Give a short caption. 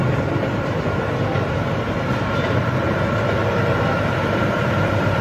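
Diesel engines of road rollers running steadily close by: a continuous low machine drone with no break.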